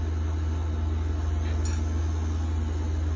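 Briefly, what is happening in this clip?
Pen-style tattoo machine running steadily with a low, even hum, with a few faint ticks.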